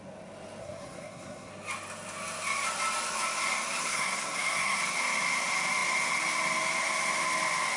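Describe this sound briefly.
Record Power BS400 bandsaw.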